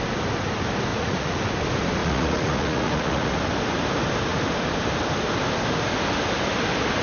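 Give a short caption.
Ocean surf: waves breaking and washing up the shore in a steady rush.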